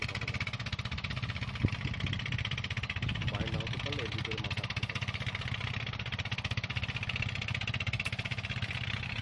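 A small engine running steadily with a rapid, even beat, with a sharp click just before two seconds in and a brief voice about three and a half seconds in.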